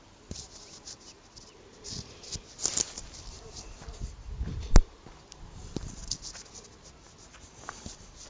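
Scattered rustling and scratching from walking over dry grass and handling the phone. About halfway through comes a single sharp knock, the loudest sound.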